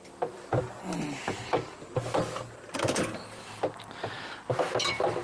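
A cut-down barrel being moved and set in place: irregular knocks and clatters with a short scrape, the loudest clatter coming about three seconds in and again near the end.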